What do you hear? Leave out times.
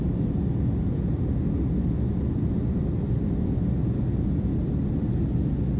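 Steady low rumble of jet engines and rushing air inside an airliner's cabin, heard while the aircraft climbs after takeoff.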